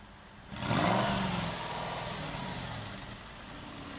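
Aston Martin V8 Vantage's 4.7-litre V8 idling, then revved once sharply about a second in, its pitch falling back and settling into a steady idle.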